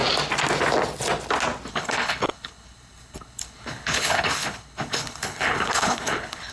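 Paper chart being handled, rustling and crinkling in irregular bursts with a short pause about two and a half seconds in.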